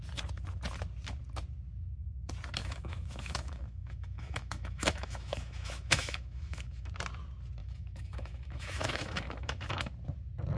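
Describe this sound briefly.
Glossy paper pages of a small booklet rustling and flapping as they are turned by hand, in irregular spurts.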